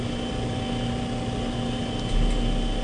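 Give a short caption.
Steady hiss with a constant electrical hum.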